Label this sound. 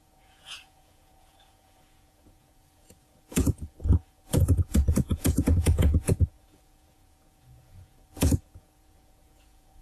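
keyboard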